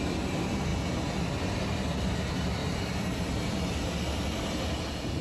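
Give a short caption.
Steady cabin noise of a Boeing 747 airliner in cruise.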